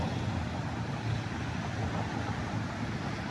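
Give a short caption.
City road traffic at a busy intersection: cars and other vehicles driving past, a steady wash of engine and tyre noise.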